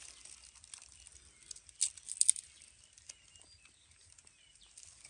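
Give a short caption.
Dry leaf litter rustling in several short bursts as the baby monkeys move about in it, with scattered sharp ticks of leaves and twigs.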